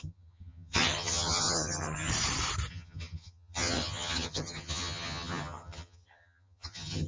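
Plastic snow shovel pushing and scraping through deep snow in three long strokes with short pauses between.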